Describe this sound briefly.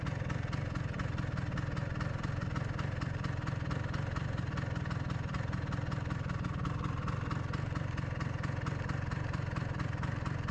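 Vespa PX's single-cylinder two-stroke engine idling steadily.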